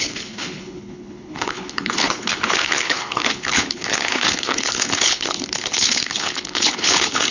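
Foil wrapper of a sealed baseball-card pack crinkling and tearing as it is handled and ripped open, continuous from about one and a half seconds in. A single sharp tap comes just before, near the start.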